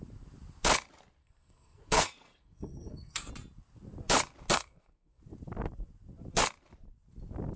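Handgun fired in single shots at an uneven pace, about eight in all: some a second or more apart, others in quick pairs, with two quieter cracks close together about three seconds in.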